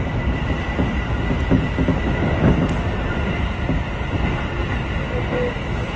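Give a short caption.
Tobu Railway electric train running steadily along the track, heard from inside the driver's cab: a continuous rumble of wheels on rail with a faint steady high tone and a few knocks.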